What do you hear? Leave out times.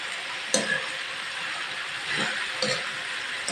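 Taro stalks frying in a wok with a steady sizzling hiss.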